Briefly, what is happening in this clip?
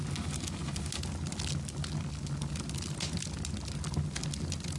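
Wood fire crackling in a fireplace: faint, irregular sharp pops and snaps, a few louder than the rest, over a steady low hum.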